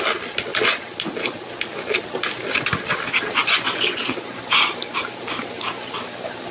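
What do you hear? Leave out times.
Small dogs, a Pomeranian and a toy poodle, panting close by, with a run of quick, irregular clicks.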